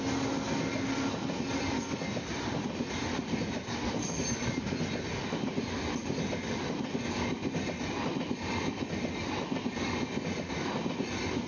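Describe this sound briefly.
Coaches of the Sri Ganganagar–Kota special train (02982) running past close by, with wheels clattering over the rail joints and occasional brief high wheel squeals.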